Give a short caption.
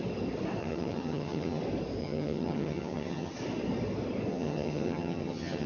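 Poultry processing line running: the overhead shackle conveyor and its machinery give a steady mechanical clatter, with a thin, high, steady whine above it.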